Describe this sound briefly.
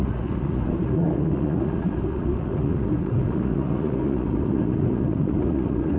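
Electric metre-gauge railcar of the AOMC running on street track, heard from inside the driver's cab as a steady rumble of wheels and traction motors.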